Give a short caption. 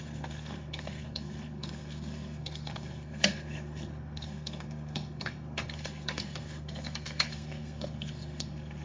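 A spoon stirring buttered biscuit crumbs in a plastic food-chopper bowl.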